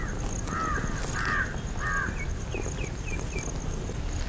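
Birds calling: a run of about five short arched calls in the first two seconds, then a few quick, higher, falling chirps, over a faint steady high-pitched whine.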